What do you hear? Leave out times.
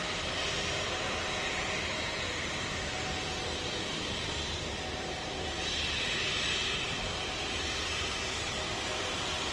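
Twin jet engines of a Boeing 737 running steadily at taxi power, a continuous jet whine over a broad roar.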